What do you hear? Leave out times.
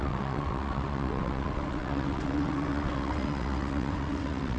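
City street traffic: a steady low engine hum under road noise.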